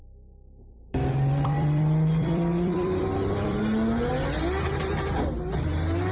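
Built 1JZ inline-six in a Nissan 240SX S13 revving hard, heard from inside the cabin, cutting in suddenly about a second in. Its pitch climbs over several seconds, dips briefly, climbs again and settles into a low drone near the end, with tire noise underneath.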